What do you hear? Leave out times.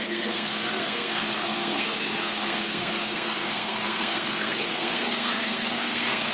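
Kitchen faucet running steadily into the sink.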